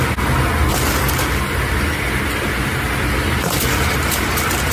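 Kitten moving about in a cardboard shoebox and tissue paper: a sharp knock and rustle of the box about three and a half seconds in, over a steady low background hum.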